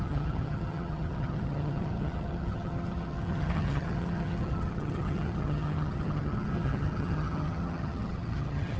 Berlin: Vermessungspunkt Friedel- / Pflügerstraße - Klangvermessung Kreuzkölln ::: 03.06.2011 ::: 02:07
Berlin, Germany, 3 June 2011